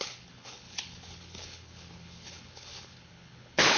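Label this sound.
shotgun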